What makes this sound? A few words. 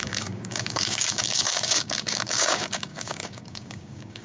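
card pack wrapper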